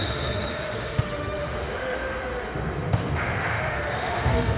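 Volleyballs thumping against hands and the hard gym floor, a few sharp hits, over the echoing chatter of players in a large sports hall.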